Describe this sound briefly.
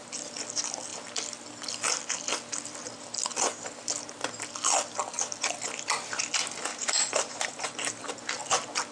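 Close-up mouth sounds of eating spicy Korean fried chicken: biting and crunching through the coating and chewing, in quick irregular crunches all through.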